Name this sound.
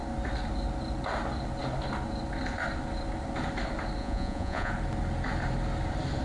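keyboard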